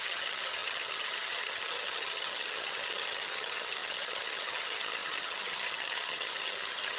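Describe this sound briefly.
Pump cart's three-phase electric motor and pump running steadily at full speed, driving a strong jet of water out of an inch-and-a-half hose to splash on pavement: an even, unbroken rush with faint steady tones.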